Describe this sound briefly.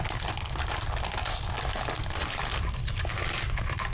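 Crinkling and crackling of HeroClix booster-pack packaging, a foil wrapper and clear plastic figure clamshells, being handled and opened.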